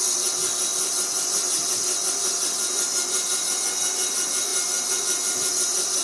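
Electric winch running steadily under load as it slowly reels in a rope hauling a folding camper trailer, a continuous mechanical drone with a high-pitched whine over it.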